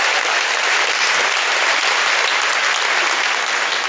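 Large audience applauding: dense, steady clapping from a packed theatre.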